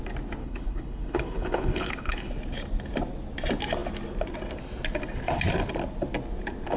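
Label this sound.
wall switch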